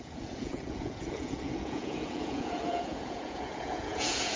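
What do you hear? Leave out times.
A Class 153 single-car diesel railcar arriving at a station platform, with its Cummins underfloor diesel engine and its wheels on the rails growing steadily louder as it approaches and draws alongside.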